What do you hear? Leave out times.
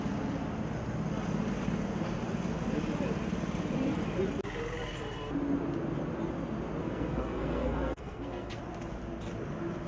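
Indistinct voices of several people talking over a steady low outdoor rumble.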